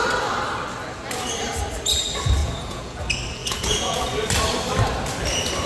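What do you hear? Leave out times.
Badminton play in a large, echoing sports hall: sharp racket strikes on the shuttlecock and footsteps on the wooden court, scattered irregularly through the rallies, over a steady murmur of voices from the surrounding courts.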